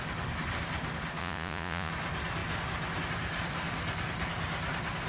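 A small engine running steadily nearby, a low, even drone.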